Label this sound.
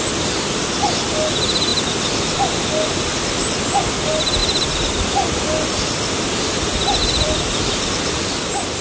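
cuckoo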